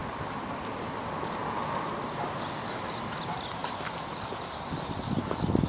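Footsteps on pavement from a person walking while filming, over a steady outdoor hiss; the steps grow louder near the end.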